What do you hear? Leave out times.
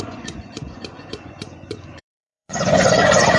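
Helicopter flying overhead.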